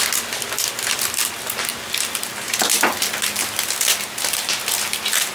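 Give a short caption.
Irregular crinkling and rustling of plastic and leaf wrappings as food is picked off them by hand, with many sharp crackles.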